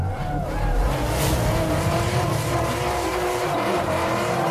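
Loud car burnout: an engine held at high revs while the tyres squeal, starting abruptly and then holding steady.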